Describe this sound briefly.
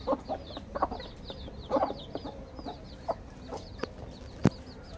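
Domestic chicks peeping in many short, high, falling chirps, with a hen clucking low underneath and a scattering of sharp taps.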